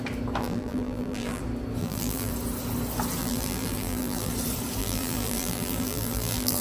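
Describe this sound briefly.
Kitchen faucet running a stream of cold water into a bowl of frozen shrimp in the sink, filling the bowl to thaw them.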